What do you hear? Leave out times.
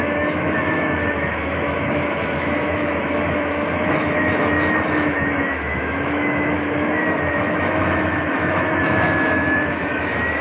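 Caterpillar 320D hydraulic excavator's six-cylinder diesel running steadily under working load, with a whine that rises and falls slowly as the hydraulics work the boom.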